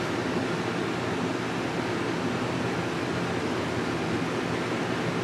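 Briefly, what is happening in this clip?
Steady rushing air noise with a low hum underneath, unchanging throughout: a running fan.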